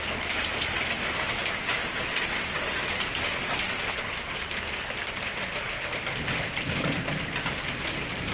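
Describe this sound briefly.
Hailstorm with rain: a steady hiss of falling rain with many sharp ticks of hailstones striking hard surfaces.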